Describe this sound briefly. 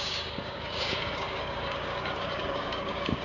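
A tractor PTO-driven buzz saw, a large circular blade, cutting through pine logs in a run of cuts over the steady running of a Farmall 140's four-cylinder engine.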